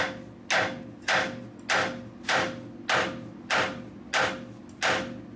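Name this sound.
hammer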